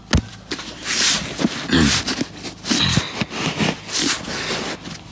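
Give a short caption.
Loose, dry soil being scraped and pushed by hand around a buried plastic irrigation valve box.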